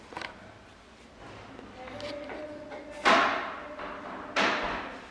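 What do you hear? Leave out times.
Sudden bangs and scrapes of work going on elsewhere in the building.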